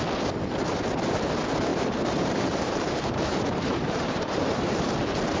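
Strong wind blowing across the microphone, a loud, steady rushing and rumbling, with breaking surf mixed in.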